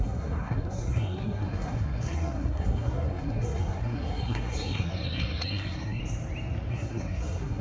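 Small birds chirping over a steady low outdoor rumble, with a run of about four quick falling notes in the second half.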